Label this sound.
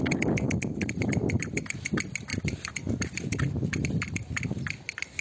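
toy drum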